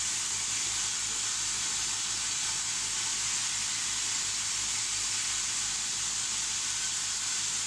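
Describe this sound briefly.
Tube film packing machine running: a steady high hiss with a low, fast-pulsing hum underneath.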